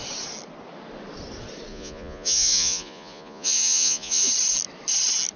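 Fly reel's click-and-pawl drag buzzing as fly line is pulled off it by hand, in five quick pulls of about half a second each; the first is fainter, and the last three come close together.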